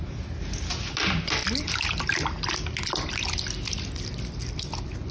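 Wet clicks and drips as a cutting wire is pulled through soft clay at the base of a freshly thrown spout and slip-covered hands handle it, bunched between about one and three seconds in, over a steady low hum.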